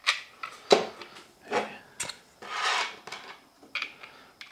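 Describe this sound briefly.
Small screws clicking and scraping as they are fitted by hand into the slots of 3D-printed PETG plastic pillars, with the plastic parts knocking and rubbing as they are handled and set down.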